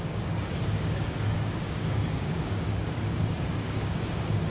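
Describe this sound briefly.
Steady low drone of a river cruise boat's engine, with a rush of wind and water over the open deck.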